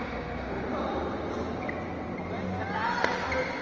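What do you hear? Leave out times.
Badminton rackets striking a shuttlecock in a doubles rally.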